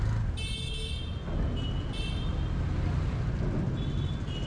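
Road traffic at a junction: vehicle engines running steadily with several horn honks, one longer honk about half a second in, another about two seconds in, and two short toots near the end.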